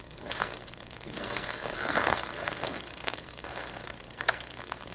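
Plastic mailing bag crinkling and rustling as it is opened and the blister-packed item pulled out, with a couple of sharp plastic clicks in the second half, the sharpest about four and a half seconds in.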